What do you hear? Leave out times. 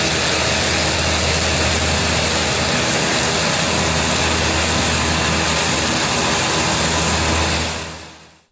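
Case IH Optum 300 tractor running steadily under load, driving a set of Krone triple disc mowers as it cuts alfalfa. A low, even drone with a layer of steady higher mechanical hum from the mowers.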